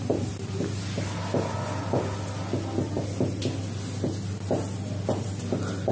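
Marker pen writing on a whiteboard: a quick run of short, faint strokes and taps as letters are written, over a steady low hum.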